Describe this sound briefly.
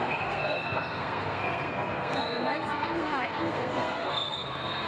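A volleyball being served, passed and hit during a rally, with sharp ball impacts amid players' and spectators' voices and short high squeaks, echoing in a large gym.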